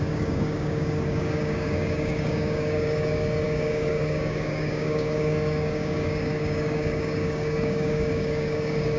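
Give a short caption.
Twin turboprop engines of a small commuter plane running steadily, heard from inside the cockpit.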